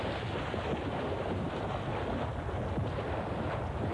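Heavy, steady splashing of water as people run through shallow water and paddle an inflatable rubber raft.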